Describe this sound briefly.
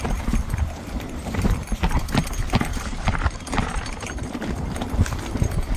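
Mountain bike rolling fast down a rocky trail: tyres crunching over loose stones and the bike clattering with many quick, irregular knocks as it hits rocks, over a steady low rumble.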